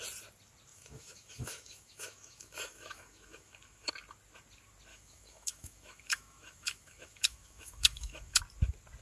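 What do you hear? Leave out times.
A person chewing juicy dekopon mandarin segments close to the microphone: many short wet clicks and smacks.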